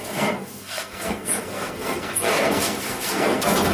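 A dryer's metal drum scraping and bumping against the sheet-metal cabinet sides as it is worked into place between them, in several short scraping spells, the loudest near the end.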